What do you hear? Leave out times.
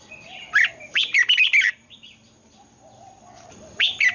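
Red-whiskered bulbul singing.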